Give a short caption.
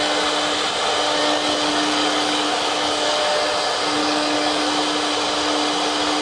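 Three-spindle CNC wood router cutting grooves in a wood panel: a spindle motor's steady whine that dips briefly now and then, over the dense hiss of the bit cutting.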